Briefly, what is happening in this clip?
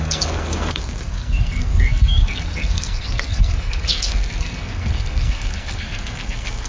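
Footsteps and rustling through leafy undergrowth, a string of small clicks and snaps over a low rumble, with short bird chirps and trills.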